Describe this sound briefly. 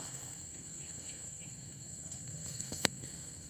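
Steady high-pitched drone of insects, crickets or cicadas, in the grass and trees.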